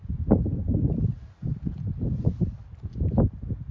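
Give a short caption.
Wind buffeting the microphone outdoors: irregular low rumbling gusts that rise and fall, with a few sharper knocks mixed in.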